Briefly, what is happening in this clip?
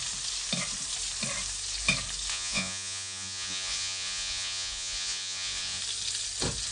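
A steak sizzling and spitting as it fries in hot foaming butter in a non-stick pan.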